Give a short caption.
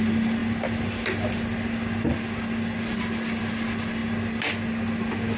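Scattered light clicks and taps of laptop motherboard parts being handled on a workbench.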